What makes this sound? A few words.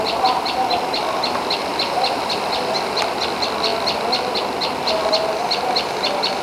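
songbird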